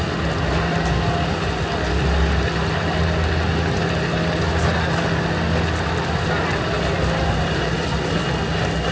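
A steady low engine hum over a busy outdoor background noise.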